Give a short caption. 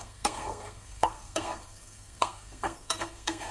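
Wooden spatula stirring and scraping cut okra and sliced onion around a non-stick frying pan.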